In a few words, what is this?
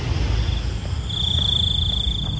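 insect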